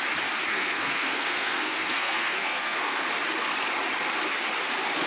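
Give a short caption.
Miniature live-steam locomotive running along the track, heard from the car just behind it: a steady loud rush of running and steam noise with a fast, regular faint ticking.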